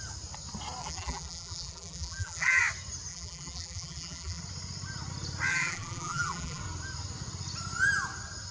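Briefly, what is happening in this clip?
Birds calling.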